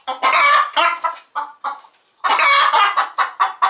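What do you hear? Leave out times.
Domestic hens cackling loudly, in several bouts of fast, repeated clucks with short pauses between them.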